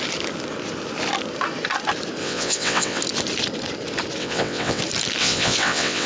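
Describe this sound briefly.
Crinkling and rustling of a small packet being handled and opened, with scattered sharp clicks and ticks.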